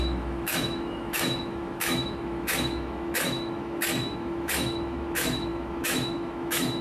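Laser hair-removal machine firing pulse after pulse. Each shot is a sharp click with a short high beep, about one every two-thirds of a second, over the machine's steady low hum.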